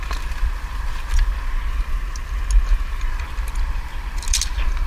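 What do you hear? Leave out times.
Wind rumbling on the head-mounted microphone.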